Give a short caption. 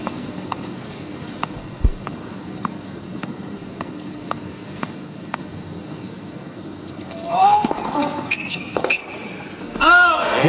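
A tennis ball being bounced repeatedly on a hard court before a serve, a regular faint tapping over the steady hum of a hushed arena crowd.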